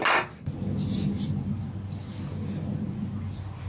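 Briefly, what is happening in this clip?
Fine-toothed backsaw cutting a fret slot in a wooden fretboard blank.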